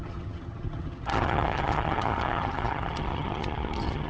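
Low, steady engine and road rumble inside a moving coach bus. About a second in it cuts abruptly to a louder, steady hiss with a faint hum and scattered light clicks.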